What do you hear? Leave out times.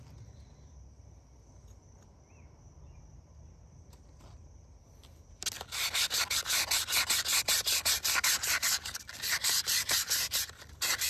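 Sandpaper rubbed by hand in fast back-and-forth strokes inside the metal bore of a VW TDI vacuum pump housing, smoothing out scratches where the rotor vanes run. The rasping comes in three spells.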